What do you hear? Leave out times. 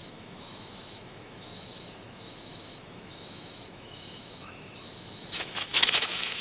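Night insect chorus of the tropical rainforest, a steady high-pitched trilling.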